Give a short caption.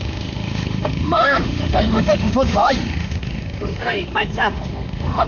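People speaking in short phrases, with pauses between them, over a steady low rumble.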